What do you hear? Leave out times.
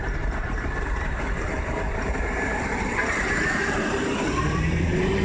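Busy city street traffic.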